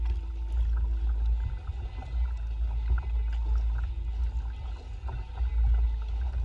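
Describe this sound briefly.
Wind buffeting the microphone in a steady low rumble, with water splashing and slapping against a kayak's hull as it moves across choppy water.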